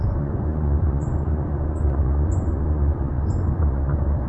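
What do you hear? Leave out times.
Outdoor night ambience: a steady low rumble of background noise.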